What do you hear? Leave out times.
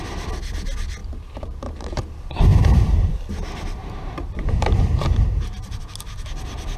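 A plastic squeegee rubbing and scraping in irregular strokes over transfer tape laid on vinyl lettering, pressing the letters down onto the trailer's painted body, with the paper-like crinkle of the transfer tape being peeled back.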